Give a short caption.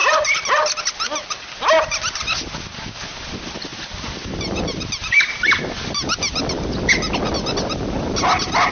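Poodle and cocker spaniel puppies at play.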